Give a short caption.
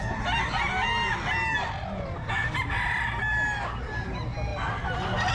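Several gamecocks crowing in overlapping calls.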